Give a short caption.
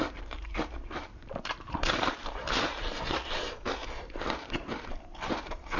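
Close-miked eating of an ice cream cone: biting and chewing.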